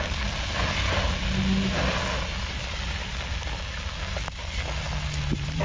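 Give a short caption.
Shrimp sizzling in a steel pan over an open wood fire, with many small crackles and pops throughout as they are stirred with a wooden spatula.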